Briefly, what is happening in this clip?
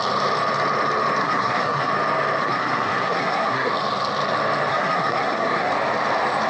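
Philips HR7776 food processor's 1300-watt motor running steadily, turning the citrus-press cone to juice orange halves.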